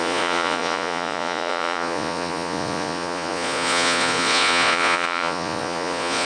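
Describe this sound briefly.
Wood lathe running with a steady motor hum while a hand-held turning tool cuts into the spinning wood blank.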